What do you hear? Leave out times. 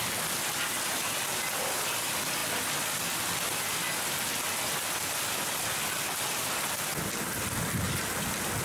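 Heavy downpour hissing steadily on a paved street and pavement.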